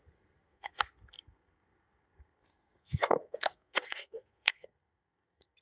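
Phone handling noise: a few short clicks, then a cluster of crackles and knocks in the middle as the phone is moved about.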